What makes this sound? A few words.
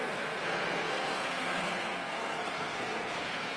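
freight train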